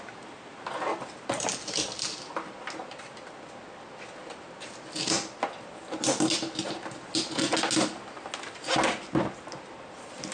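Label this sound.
electric screwdriver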